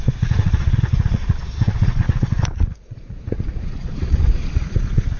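River water sloshing and splashing close to the microphone, with dense, irregular low knocks and rumbles. A sharp click comes about two and a half seconds in, followed by a brief drop in level.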